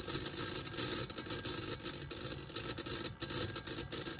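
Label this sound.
magnetic stirrer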